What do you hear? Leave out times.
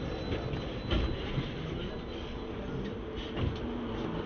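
Inside a stationary London double-decker bus at a stop: the engine runs at idle with a steady low rumble, and a few knocks and thumps come from inside the bus.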